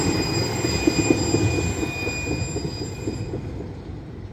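A tram running on street track: a steady rumble with scattered wheel knocks and a thin steady high whine, fading out over the last couple of seconds.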